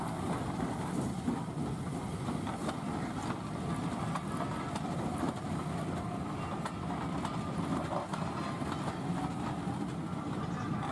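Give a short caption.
Southern Railway S15 class 4-6-0 steam locomotive No. 847 working past with a hiss of steam.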